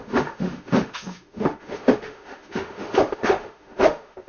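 A large blade stabbing and sawing through a cardboard box, with repeated rasping strokes several a second.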